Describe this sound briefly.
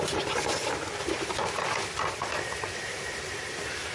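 Handling and tipping out a black plastic bucket of potato plants into a wheelbarrow: knocks and scrapes of the bucket against the barrow, with soil and roots tumbling and rustling.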